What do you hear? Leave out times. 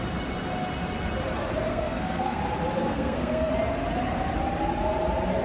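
Korail electric multiple-unit train pulling out of the station: a steady rumble of wheels on rail.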